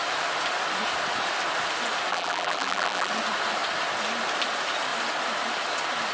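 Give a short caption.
Steady heavy rain from a rainstorm, falling and splashing into standing water and onto wet grass.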